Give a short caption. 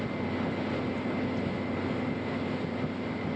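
Motorboat engine running steadily while towing, with wind on the microphone and the rush of the wake.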